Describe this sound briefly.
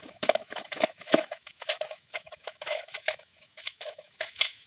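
Thin aluminium drink can clicking, crinkling and scraping as a rolled can-metal divider is pushed and worked into it with a small metal tool: a scatter of sharp clicks.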